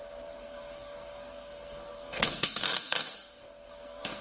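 R-Tech MIG 180 welder laying two short bursts of crackling MIG weld, the first about two seconds in and lasting about a second, the second shorter one near the end. These are plug welds through drilled spot-weld holes, fixing a sheet-metal rust-repair panel to a car chassis. Before them there is only a faint steady hum.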